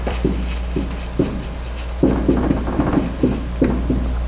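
Dry-erase marker writing on a whiteboard: a string of short, irregular squeaks and taps as letters are stroked out.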